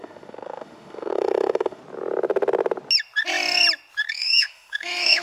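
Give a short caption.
A string of different animal calls, cut one after another.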